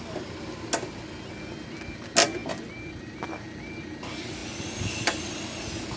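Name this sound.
level crossing alarm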